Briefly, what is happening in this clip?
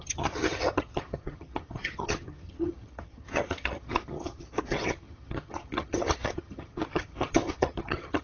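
Biting and chewing a chocolate-coated ice cream bar with a crunchy, nut-studded shell: a dense run of crackling crunches as the chocolate coating breaks.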